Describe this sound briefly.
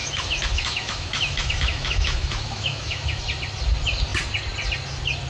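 Outdoor ambience of many rapid high chirps from birds and insects over a low rumble, faint overall.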